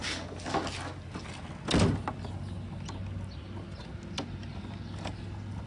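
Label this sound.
door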